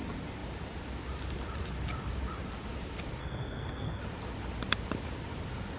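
Wind rumbling on the microphone, with a few faint high chirps, light ticks and one sharper click about four and a half seconds in.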